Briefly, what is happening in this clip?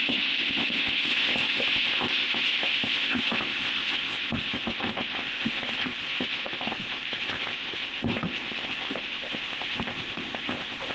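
Hail falling on a twig nest and the surrounding branches: a dense, irregular patter of small sharp ticks over a steady hiss.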